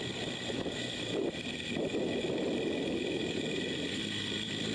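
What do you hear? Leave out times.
Motorcycle engine running on the move, mixed with wind rushing over the bike-mounted microphone.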